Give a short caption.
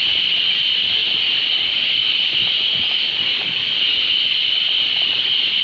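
Steady high-pitched drone of a rainforest insect chorus, unbroken, with faint footfalls on a wooden boardwalk underneath.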